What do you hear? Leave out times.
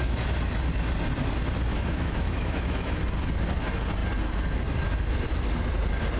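Intermodal freight cars rolling past at close range: a steady, unbroken rumble of steel wheels on rail. A faint high tone comes and goes through it.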